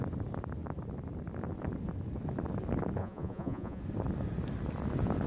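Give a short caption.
Wind rumbling over the microphone of a camera mounted on a moving road bike, with frequent small knocks and rattles from road vibration through the mount.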